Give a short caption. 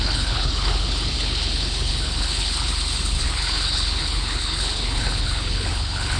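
Hand-held soft-wash spray gun spraying a sodium hypochlorite mix onto a wooden fence: a steady, unbroken hiss with a steady low rumble beneath.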